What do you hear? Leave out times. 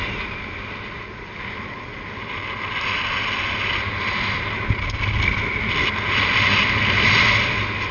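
Wind rushing over the microphone of a paraglider's harness-mounted camera in flight, rising and falling.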